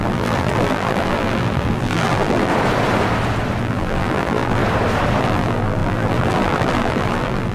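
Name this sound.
waves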